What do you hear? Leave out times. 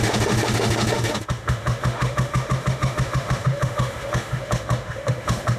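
Bolinder two-stroke single-cylinder hot bulb marine engine running, heard close up as a loud, fast, even beat.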